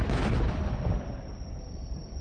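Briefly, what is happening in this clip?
A fireworks barrage.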